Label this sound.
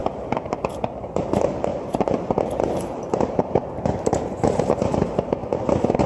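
fireworks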